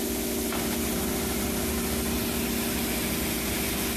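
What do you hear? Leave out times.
Veneer stitching machine running with a steady hum as it joins veneer sheets with a zigzag glue thread.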